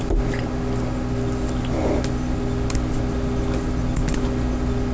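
A few scattered light clicks from handling a computer, with a close pair about four seconds in, over a steady low electrical hum.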